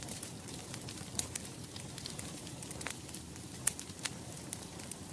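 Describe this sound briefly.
Wood fire crackling.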